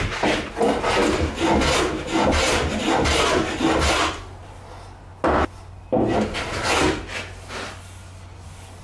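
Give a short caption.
Metal hand plane taking shavings off a wooden board in repeated push strokes.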